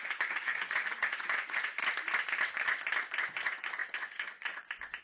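Audience applauding, a dense run of hand claps that thins out and stops near the end.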